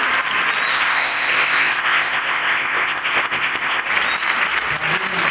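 Audience applauding steadily throughout, with a voice coming in faintly under the clapping near the end.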